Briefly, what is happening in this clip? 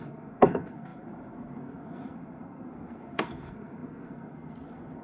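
Typing on a laptop keyboard: soft key clicks in scattered short runs, with a few sharper taps.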